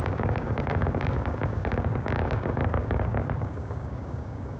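Aerial fireworks bursting in a rapid, dense volley of crackling bangs over a low rumble. The bangs die away about three and a half seconds in.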